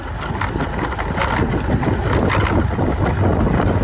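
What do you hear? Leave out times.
Wind rumbling on a handheld microphone.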